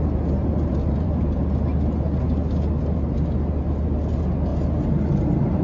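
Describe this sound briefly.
Steady cabin noise of a Boeing 737-900 airliner in flight.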